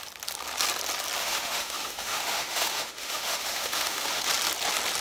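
Plastic courier mailer bag crinkling and rustling as it is handled and pulled at by hand, a continuous run of crackly rustles.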